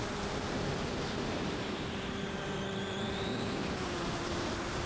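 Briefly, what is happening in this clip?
Bixler 2 RC plane in flight, heard through its onboard Mobius camera: a steady rush of wind over the camera with the electric motor and propeller humming underneath.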